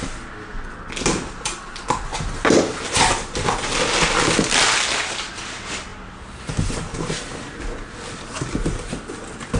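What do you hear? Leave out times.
A cardboard shipping case being cut open and handled: scraping and tearing of cardboard and tape, with sharp knocks as the shrink-wrapped card boxes inside are moved and set down.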